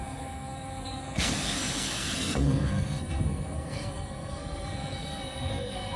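Acrylic edge-polishing machine running with a steady hiss and hum. About a second in comes a sudden loud hiss lasting about a second, then a brief knock-like jolt a second later.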